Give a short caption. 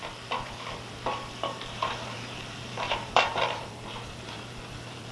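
A spoon clinking and scraping against a steel pan of sautéing vegetables as they are stirred.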